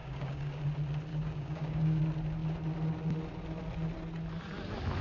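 Rain pattering on a car windshield, heard from inside the cabin, over the steady hum of the car's engine running. The hum cuts off about four seconds in, leaving the rain.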